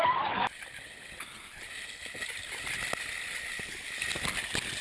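Shallow water sloshing and splashing around a camera held at water level, with a few sharp taps in the second half. People's voices are heard for the first moment before it.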